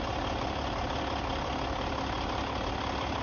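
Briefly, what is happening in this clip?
A steady engine hum, running evenly.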